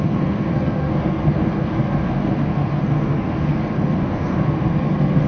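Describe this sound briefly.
Cummins ISL9 diesel engine of a 2010 NABI 40-foot suburban transit bus, heard from the back of the cabin, running with a steady drone.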